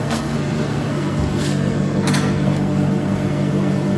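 A steady low hum with a few short faint clicks.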